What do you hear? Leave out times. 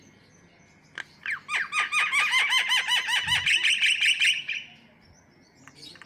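Javan myna (jalak kebo) singing.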